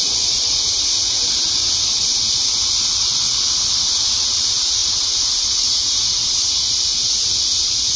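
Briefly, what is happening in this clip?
Steady, high-pitched chorus of insects shrilling without a break.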